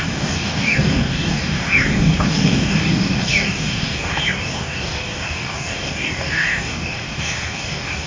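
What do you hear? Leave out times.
Birds chirping in a grassy field: scattered single chirps.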